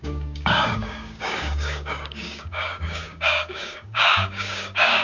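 A person panting and gasping hard through bared teeth, quick breaths about two to three a second, from the burning of a hot pepper just eaten.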